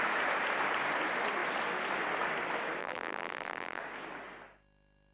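Audience applauding, the clapping slowly dying down and then cutting off abruptly just under five seconds in.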